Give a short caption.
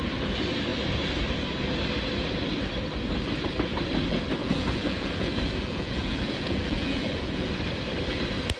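A CSX freight train passing at close range.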